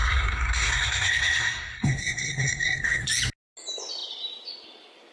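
Small pet bird chirping and chattering in quick, busy calls, which cut off abruptly about three and a half seconds in. After a brief gap comes a fainter, falling chirp that fades away.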